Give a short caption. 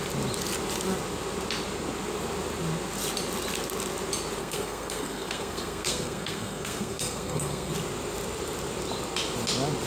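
Western honey bees (Apis mellifera) buzzing around an opened hive, single bees droning past close by with their pitch rising and falling. Light clicks and knocks of the wooden hive frames being handled are scattered throughout.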